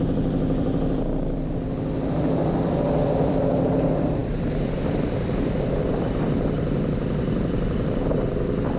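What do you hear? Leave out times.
Fishing boat's engine running steadily while the boat cruises, a constant low drone under a wash of water and wind noise.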